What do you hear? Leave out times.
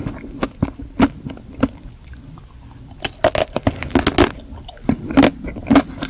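Close-miked biting and chewing of a chocolate-coated Magnum ice cream bar. The hard chocolate-and-nut shell cracks and crunches in many quick, sharp clicks.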